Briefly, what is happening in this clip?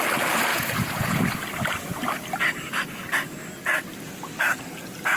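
Husky splashing through shallow lake water.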